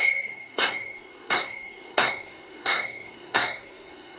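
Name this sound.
anvil hammering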